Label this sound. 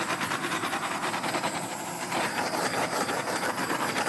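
butane torch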